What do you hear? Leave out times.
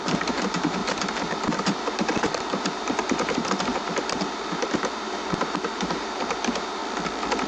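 Computer keyboard typing.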